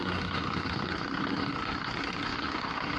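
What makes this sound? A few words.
diesel engine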